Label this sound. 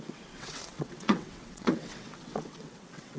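car door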